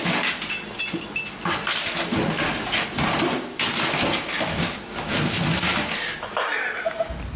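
Pet-door flap knocking and a cardboard package bumping and scraping as a dog shoves it through the door: an irregular run of knocks and rustles.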